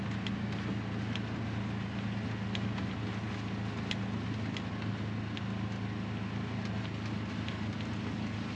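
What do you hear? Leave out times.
A vehicle driving steadily: a constant low engine drone with road and tyre noise, broken by occasional faint sharp ticks.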